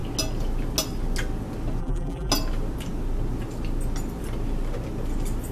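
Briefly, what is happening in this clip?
A metal fork clinking and scraping on a plate as food is cut, giving a handful of short sharp clinks over a low room hum.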